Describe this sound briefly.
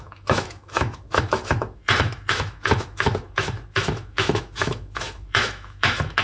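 Kitchen knife chopping on a cutting board while finely mincing garlic.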